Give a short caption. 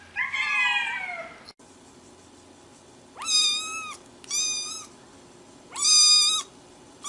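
Domestic cats meowing in turn, with long meows that bend up and down in pitch.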